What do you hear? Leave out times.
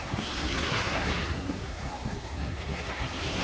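Wind buffeting the microphone over small waves washing onto a sandy shore.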